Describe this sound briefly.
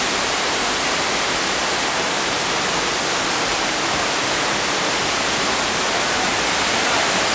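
Rushing whitewater of the Kyngyrga mountain river at its first waterfall.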